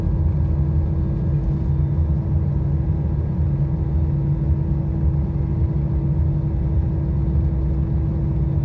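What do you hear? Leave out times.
Airbus A320 cabin noise while taxiing after landing: a steady drone of the idling engines and cabin air, with an even low hum.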